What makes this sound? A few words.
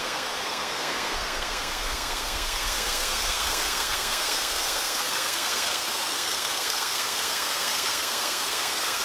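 stream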